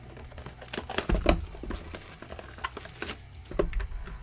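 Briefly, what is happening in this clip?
Plastic trading-card pack wrappers being torn open and crumpled by hand.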